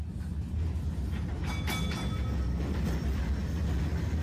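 Heritage electric tram running on its rails, heard from inside the car: a loud, steady low rumble of wheels and running gear, with a few brief higher clicks and a short squeak about two seconds in.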